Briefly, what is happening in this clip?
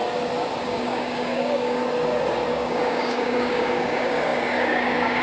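Chain swing ride spinning, with a steady hum from its drive machinery over a low rush, and faint voices of the crowd.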